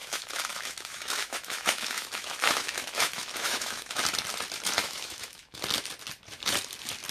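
A packet of embroidery threads crinkling as it is handled and opened, with many short, irregular crackles that die away near the end.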